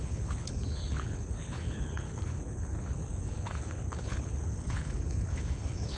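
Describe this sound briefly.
Footsteps crunching on a gravel road at a steady walking pace, over a steady high-pitched drone of rainforest insects.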